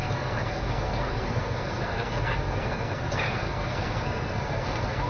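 Steady low rumble and hum inside a Class 390 Pendolino electric train carriage, with a few faint scattered clicks.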